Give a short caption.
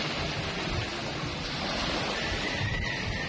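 Small sea waves breaking and washing up a flat sandy shore in a steady hiss of surf, with gusty low rumbles of wind on the microphone.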